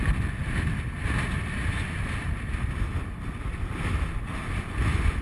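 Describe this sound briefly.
Wind buffeting the microphone of a rider-mounted camera as the horse canters across open grass: a gusty rush, heaviest in the low end.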